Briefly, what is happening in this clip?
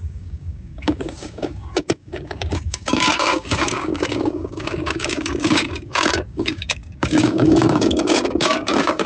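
Toys and Orbeez water beads being handled in a plastic tub: a few sharp clicks.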